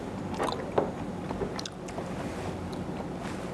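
A person chewing a cooked long-arm octopus head full of ink: soft wet mouth sounds with scattered small clicks.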